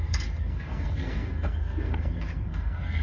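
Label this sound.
horse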